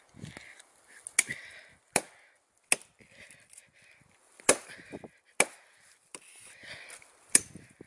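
A wooden pole being chopped with a hand-held blade: about six sharp, loud strikes at uneven intervals, with fainter knocks and splintering between them.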